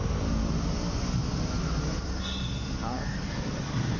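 Steady loud rumble of road traffic, with indistinct voices mixed in and a brief high tone about halfway through.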